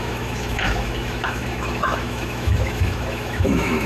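A few faint drips and small ticks of liquid falling from wet pork jig trailers and their jar as they are handled, with soft knocks of the plastic jar being moved and set down in the second half.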